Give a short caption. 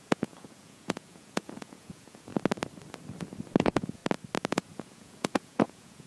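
Irregular sharp cracks and pops of baseballs striking leather gloves and bats, about a dozen in all.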